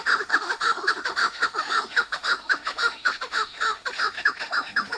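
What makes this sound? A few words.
chukar partridge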